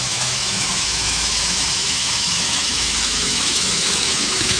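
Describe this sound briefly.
Märklin 3021 H0 model V 200 diesel locomotive running with passenger coaches on metal track: a steady hissing whir of motor and wheels on the rails.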